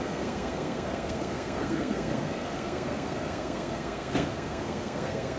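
Maple sap evaporator pans at a steady boil, giving an even rushing hiss of boiling sap and steam. A single brief knock sounds about four seconds in.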